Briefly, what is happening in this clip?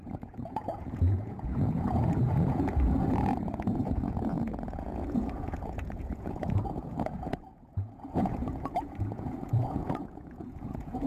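Muffled water sound picked up by a camera held underwater: a steady gurgling rush of moving water, broken by occasional short low thumps.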